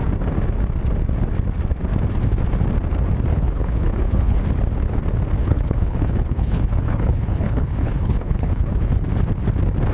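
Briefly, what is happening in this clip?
Wind buffeting the microphone of a cruiser motorcycle at road speed, with the engine's low rumble underneath.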